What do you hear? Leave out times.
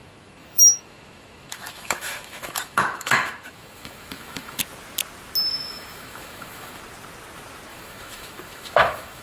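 Scattered sharp knocks and clicks of a small wooden box and hard plastic parts being handled.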